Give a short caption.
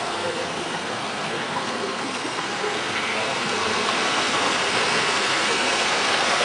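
Sea surf washing against a breakwater of concrete blocks.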